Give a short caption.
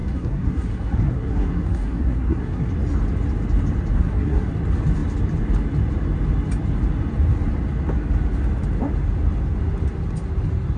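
Cabin noise aboard an Airbus A320 on the ground after landing: a steady low rumble from the engines at idle.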